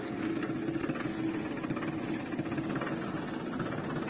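Diesel tractor engine running steadily with a fast, even chugging.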